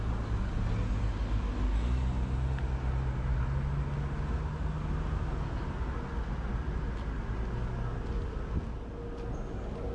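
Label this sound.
traffic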